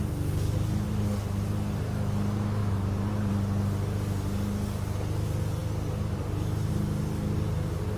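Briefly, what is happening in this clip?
Lawn mower engine running steadily at a constant speed.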